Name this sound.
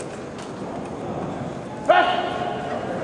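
shout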